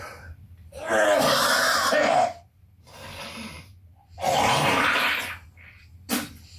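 A man retching hard over a plastic bucket: two long, loud heaves, one about half a second in and one in the middle, then a short one near the end.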